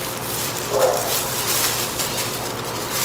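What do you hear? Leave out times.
Disposable plastic glove crinkling and rustling as a hand tosses raw chicken wings in dry cornstarch in a bowl, with soft squishing of the coated meat.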